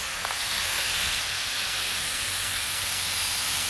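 Marinated kalbi (thin cross-cut beef short ribs) sizzling steadily on a hot Blackstone flat-top griddle. The strong, even sizzle is the sign of a griddle hot enough to sear.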